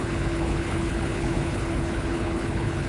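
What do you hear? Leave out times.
Steady machine hum with a low steady tone running through it.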